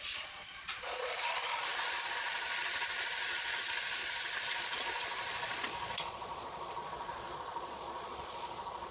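A steady hiss sets in just over half a second in. About six seconds in, after a single sharp click, it drops to a quieter hiss that carries on.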